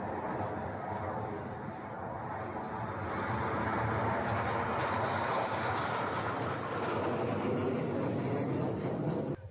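Jet noise from a formation of KAI T-50B jets flying overhead. It grows louder about three and a half seconds in, holds, then cuts off abruptly just before the end.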